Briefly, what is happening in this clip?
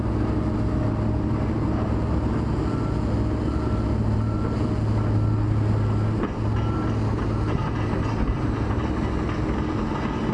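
Diesel engines of tracked demolition excavators running under load, a steady low drone whose pitch shifts now and then, with a few faint clicks and knocks.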